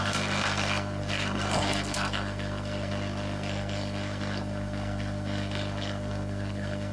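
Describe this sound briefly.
Hot-air rework station blowing steadily, with a constant low hum and an airy hiss, while a small surface-mount part is soldered onto a circuit board.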